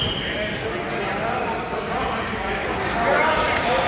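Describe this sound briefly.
Referee's whistle blown in short blasts.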